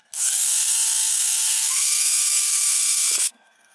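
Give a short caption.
Cordless drill boring holes through a thin steel tomato can.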